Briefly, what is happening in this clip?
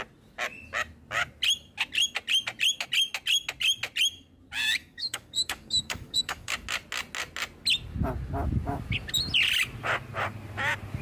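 Javan myna calling.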